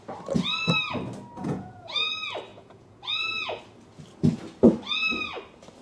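A kitten trapped inside a wall meowing: four high-pitched cries about a second apart, with a pause before the last, and a few faint knocks.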